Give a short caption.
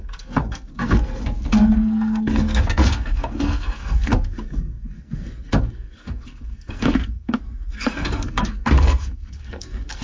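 Old wiring and plastic connectors being handled and pulled from behind a 1968 Pontiac LeMans dashboard: repeated clicks, knocks and rustling.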